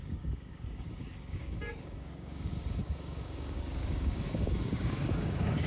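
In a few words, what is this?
motor vehicle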